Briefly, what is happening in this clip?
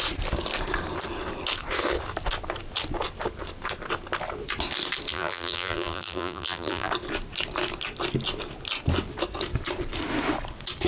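Close-miked eating: chewing and wet mouth sounds of rice and chicken curry eaten by hand, with frequent sharp clicks and a few louder bites.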